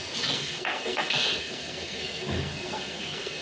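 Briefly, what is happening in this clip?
Food sizzling in a hot wok, a steady hiss.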